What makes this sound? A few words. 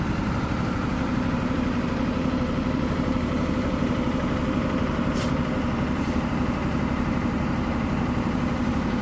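truck engine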